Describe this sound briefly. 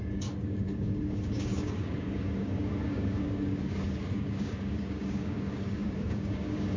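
Steady rumble with a constant hum from inside an Indian Railways Duronto Express coach.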